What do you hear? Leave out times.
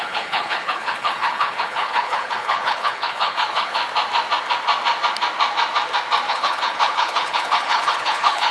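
HO scale model train running along the track.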